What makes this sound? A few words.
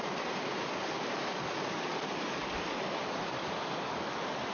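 stream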